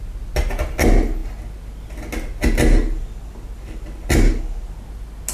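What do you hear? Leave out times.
A bevel-edge chisel is pushed down by hand, vertically paring the waste from a halving joint onto a board beneath.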